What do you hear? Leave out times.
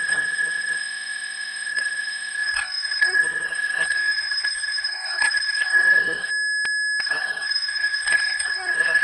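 Blüthner grand piano played six-hands.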